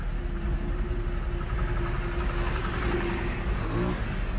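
Small engine of a motorized cart running as it passes close by. It holds a steady tone, then shifts and rises in pitch near the end.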